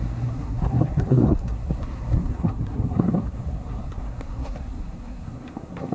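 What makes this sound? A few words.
wind noise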